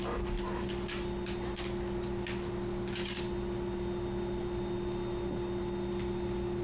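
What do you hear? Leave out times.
A steady electrical hum.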